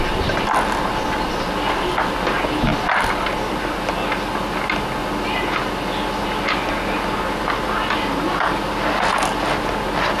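Irregular light clicks and taps of small plastic toys knocking on a baby walker's plastic tray as a baby handles them. The loudest tap comes about two and a half seconds in.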